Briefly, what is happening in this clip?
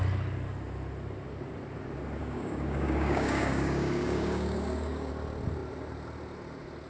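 Motor scooters passing close by on a paved path.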